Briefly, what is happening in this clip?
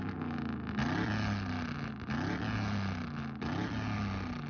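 Chevrolet Silverado pickup's engine through a loud aftermarket exhaust.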